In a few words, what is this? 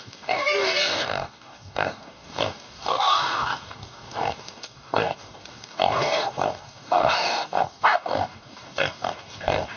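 pig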